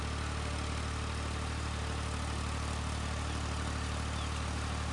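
Ursus tractor's diesel engine running steadily at a low, even speed.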